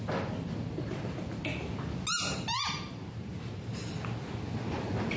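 Yellow rubber duck squeaky toy squeezed, giving two short squeaks about half a second apart near the middle, each rising then falling in pitch.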